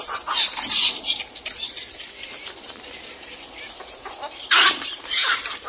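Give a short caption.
Little egret chicks giving harsh, raspy squawks.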